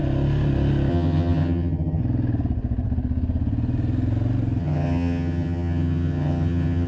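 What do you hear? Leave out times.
Yamaha Raptor 700 ATV's single-cylinder four-stroke engine running while the quad is ridden.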